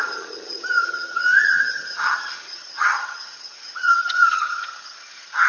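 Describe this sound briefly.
Laughingthrush (poksay hongkong) calling.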